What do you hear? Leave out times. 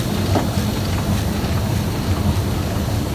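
MAN Roland R 204E four-colour sheetfed offset press running.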